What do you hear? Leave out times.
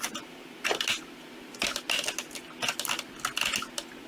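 Irregular plastic clicks and knocks in small clusters as an HDMI cable plug is worked into the Jetson Nano board's port on a LEGO Mindstorms robot, the LEGO parts rattling under the hands.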